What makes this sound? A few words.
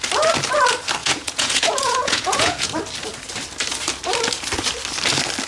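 puppy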